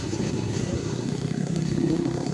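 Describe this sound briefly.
Engine and road noise of a moving motor vehicle, heard from on board, with the engine pitch changing a couple of times.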